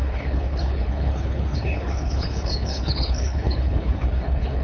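Small birds chirping in short high notes, busiest through the middle, over a steady low rumble of outdoor background noise.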